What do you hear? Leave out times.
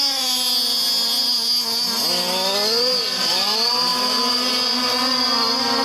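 Small 30.5cc two-stroke engine of a 1/5-scale RC desert trophy truck with a tuned power pipe, driving on dirt. Its note keeps rising and falling as the throttle is opened and eased through the corners.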